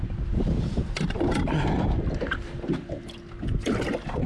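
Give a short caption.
Water slapping against the hull of a small fishing boat on choppy water, with scattered irregular knocks and rattles from gear being handled in the boat.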